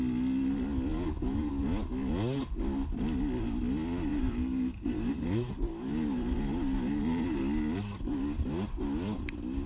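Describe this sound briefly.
250cc off-road racing dirt bike engine revving up and down constantly as it is ridden hard.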